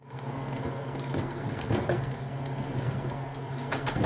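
Wooden spoon stirring and pressing stiff ugali (cornmeal cooked in salted water) in a metal pot, with soft scrapes and knocks against the pot, louder about two seconds in and again near the end, over a steady low hum.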